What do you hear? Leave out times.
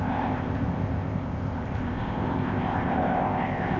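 An aircraft flying over.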